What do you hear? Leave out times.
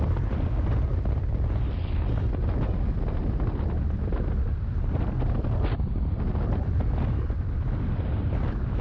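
Wind buffeting the microphone of a BMW R 1250 GS motorcycle on the move, a steady loud rumble over the bike's running, with a few brief louder gusts.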